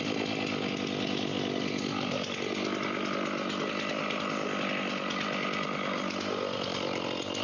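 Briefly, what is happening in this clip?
Stihl MS660 two-stroke chainsaw running steadily with the chain brake on, with small shifts in tone. It is being left to run to burn off the fuel in its tank before seasonal storage.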